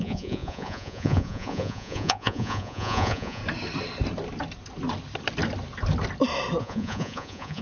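A landing net being hauled out of the water and in over the side of an aluminium dinghy: water splashing off the net, with several sharp knocks as the net's handle and frame strike the metal hull.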